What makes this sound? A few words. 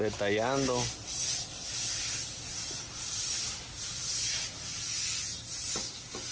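broom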